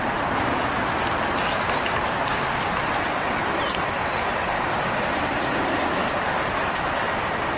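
Steady hiss of outdoor background noise, with a few faint, short, high chirps from small songbirds scattered through it.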